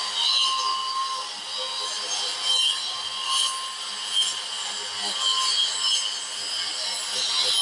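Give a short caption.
Brushless Boda wall chaser cutting a groove in a wall: a steady motor whine with the grating of the blade in the masonry, the machine running along without being pressed.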